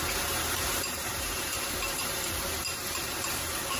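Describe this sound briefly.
Onion and tomato sizzling in a hot nonstick frying pan, stirred with a wooden spatula, with scattered taps and scrapes.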